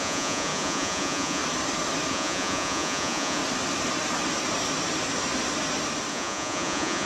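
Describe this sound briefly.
ICE 3 high-speed electric train at the platform, its onboard equipment and cooling fans giving a steady hum with a high whine.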